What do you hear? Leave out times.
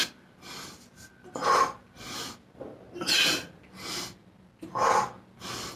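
A man's forceful breaths through the nose and mouth, paced to one-arm dumbbell curl reps.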